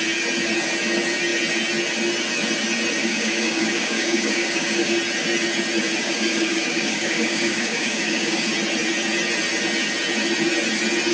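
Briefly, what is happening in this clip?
Metal lathe running with its chuck and workpiece spinning.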